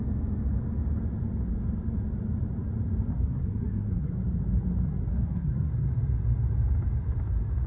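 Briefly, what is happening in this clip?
Car cabin noise while driving slowly.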